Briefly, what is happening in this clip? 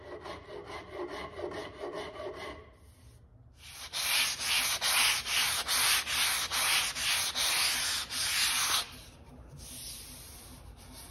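Hand-shaping an ash tiller: quick back-and-forth strokes of a hand tool rubbing on the wood.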